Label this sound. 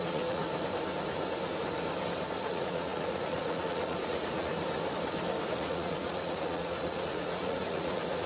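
machinery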